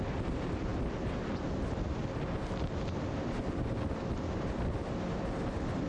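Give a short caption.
Boat running fast through the sea: water and spray rushing along the hull, with heavy wind buffeting the microphone and a faint steady hum.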